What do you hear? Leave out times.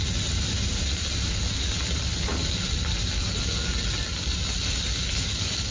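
Marinated pork slice frying in hot oil in a rectangular griddle pan: a steady sizzling hiss.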